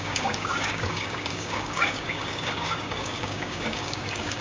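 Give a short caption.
Salted water bubbling in a metal pan and stirred with wooden chopsticks: small irregular splashes and clicks.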